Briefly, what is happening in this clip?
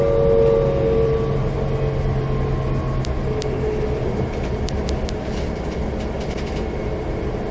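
Passenger train running along the rails, heard from on board as a steady rumble with scattered clicks from the wheels.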